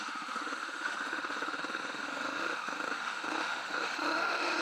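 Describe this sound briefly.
Enduro trail motorcycle engine running, its level swelling and easing several times as the throttle is opened and closed.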